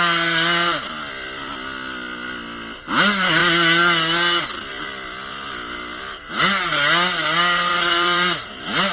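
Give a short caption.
1986 Kawasaki KX125's two-stroke single-cylinder engine ridden hard. It revs in repeated loud bursts, its pitch climbing and falling back with each burst of throttle.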